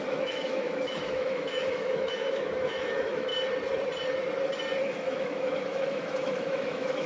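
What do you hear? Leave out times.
Aristo-Craft Alco RS-3 G-scale model locomotive running along its track, heard from on board.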